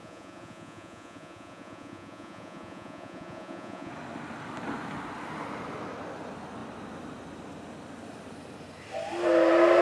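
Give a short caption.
C58 363 steam locomotive standing with steam hissing faintly.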